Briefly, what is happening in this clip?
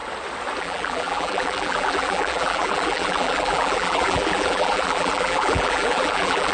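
Steady rush of running water from a pool's water features, with the spa spilling over into the pool.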